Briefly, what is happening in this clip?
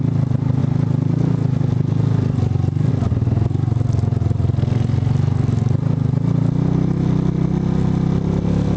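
ATV engine running continuously while riding a dirt trail.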